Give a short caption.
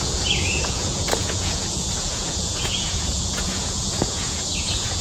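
Footsteps on a dirt forest trail, scattered irregular steps, over a steady high chorus of insects. A few short bird chirps come through now and then.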